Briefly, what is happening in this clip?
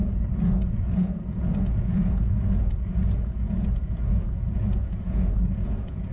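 Steady low rumble of a road bike climbing on asphalt, heard through the bike's own camera microphone, with scattered light clicks.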